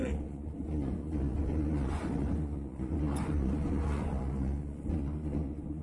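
Steady road and engine noise inside a moving car's cabin, a constant low rumble.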